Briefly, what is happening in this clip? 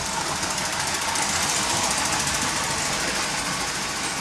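Electric train motors of motorized brick-built model trains whirring, with wheels rattling and clicking steadily over plastic toy track.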